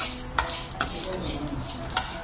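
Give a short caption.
A metal spoon scrapes and clinks against a hammered metal kadai as a pan of whole spices is stirred while dry-roasting. The seeds (coriander, mustard, cumin, fenugreek, with dry red chillies) rattle and hiss in the pan.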